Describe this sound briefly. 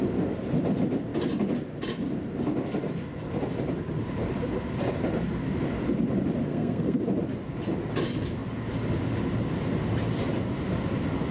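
Seibu Railway electric train running along the line: a steady rumble of wheels on rail with a faint whine, and clicks at intervals as the wheels pass over rail joints.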